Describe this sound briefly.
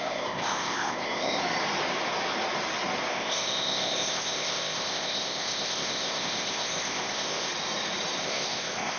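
CNC machine tools milling and turning cast pump impellers: steady cutting noise with high, steady whines.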